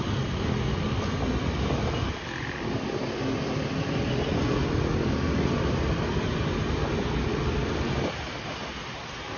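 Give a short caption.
Steady engine and road noise from riding through city traffic.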